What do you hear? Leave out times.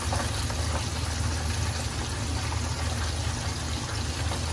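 Breaded chicken deep-frying in hot oil, a steady, even sizzle, with a low steady hum underneath.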